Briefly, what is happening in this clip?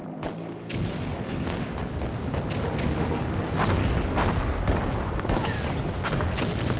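Dense experimental noise soundtrack: a mass of crackles and bangs over a low steady hum.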